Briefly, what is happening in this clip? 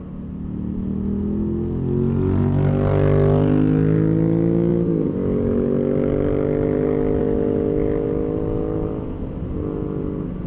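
Honda CB650F's inline-four engine heard from the rider's seat.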